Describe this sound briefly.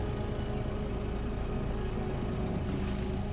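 Small fishing boat's engine running steadily.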